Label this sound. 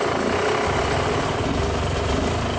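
dirt bike engine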